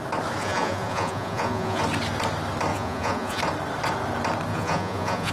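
Diesel heater fuel dosing pump ticking at about two and a half clicks a second as it primes fuel on the heater's first start, over a faint steady low hum.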